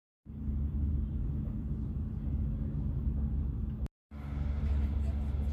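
Steady low rumble of a regional passenger train running, heard from inside the passenger compartment. The sound drops out abruptly at the very start and again for a moment about four seconds in.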